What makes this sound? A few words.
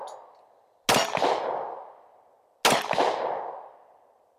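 pistol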